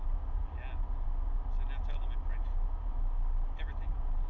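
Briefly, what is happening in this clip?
Loud, steady low rumble of a car's engine and tyres heard inside the moving car's cabin.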